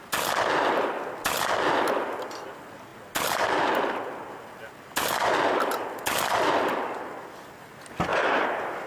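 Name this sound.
shotgun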